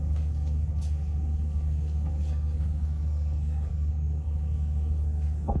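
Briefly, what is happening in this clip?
Steady low hum.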